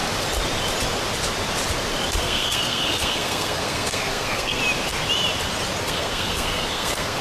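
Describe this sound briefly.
Woodland ambience.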